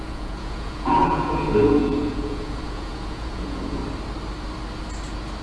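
Afterlight Box ghost box software putting out steady static, with a burst of chopped voice-like fragments a little over half a second in that lasts about a second.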